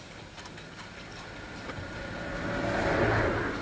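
A vehicle passing by outside, heard from inside a parked van: it swells up in the second half, loudest a little after three seconds in, then fades away.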